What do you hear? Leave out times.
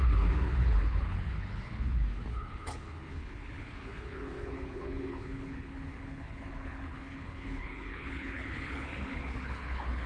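Street traffic.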